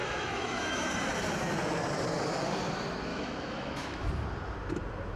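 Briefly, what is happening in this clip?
Jet airplane passing overhead.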